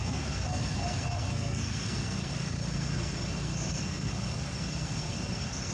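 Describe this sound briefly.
Forest ambience: insects droning steadily at two high pitches.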